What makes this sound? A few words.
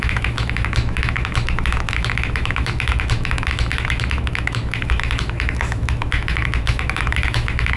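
mechanical keyboard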